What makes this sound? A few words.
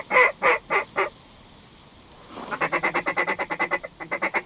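duck call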